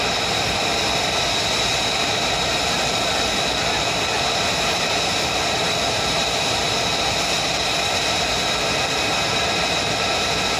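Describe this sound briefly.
F-35A Lightning II's F135 turbofan idling: a steady rushing hiss with a high whine held at one pitch.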